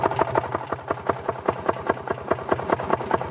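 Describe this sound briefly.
Small engine of a railway section car (rail speeder) running with a rapid, even putter of firing pulses.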